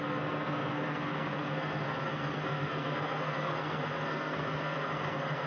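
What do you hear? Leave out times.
Automatic flour-mill (atta plant) machinery running: a loud, steady mechanical drone with a constant hum from the plant's motors and grain-handling equipment.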